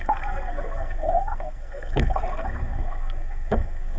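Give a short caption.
Muffled water sounds picked up by a camera in its waterproof housing underwater beside a boat hull: a steady low rumble with bubbling and gurgling, and three sharp knocks.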